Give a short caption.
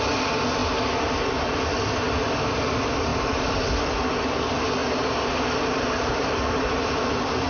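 Steady whine and rush of a transport aircraft's turbine running, with a constant high tone over the noise, heard inside the plane's cargo hold.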